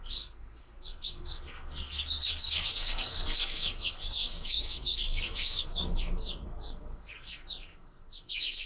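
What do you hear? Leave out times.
A flock of sparrows chirping, with many rapid, overlapping short chirps that come in bursts separated by a few brief lulls.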